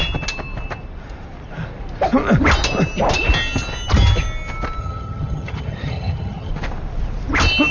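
Rapier blades clashing in quick flurries, each clash a sharp metallic clink that rings briefly: one flurry at the start, another from about two to three and a half seconds in, and a last one near the end. A heavier thud comes about three and a half seconds in.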